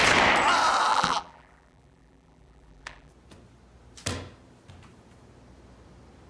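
A single pistol shot with a long ringing tail that cuts off suddenly about a second in. A few faint knocks follow, then a thud about four seconds in as the wounded boy drops to the floor.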